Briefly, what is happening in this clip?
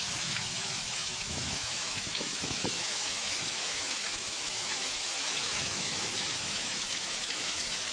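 Heavy rain pouring down in a thunderstorm, a steady, even hiss.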